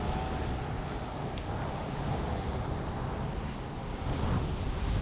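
Wind buffeting the microphone on a moving bicycle: a steady low rumble.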